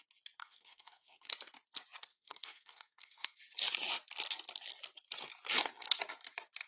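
Plastic trading-card pack wrapper crinkling and tearing as it is pulled open by hand after its top has been cut off, in irregular rustling bursts that are loudest about halfway through.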